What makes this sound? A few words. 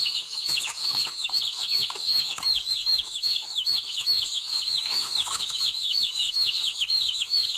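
cat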